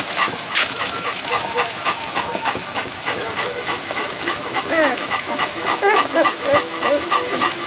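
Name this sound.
dog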